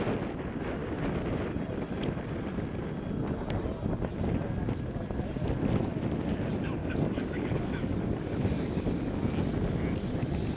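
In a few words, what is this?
model airplane engine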